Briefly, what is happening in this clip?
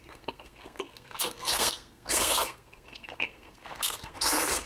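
Close-miked eating of thick cold udon noodles.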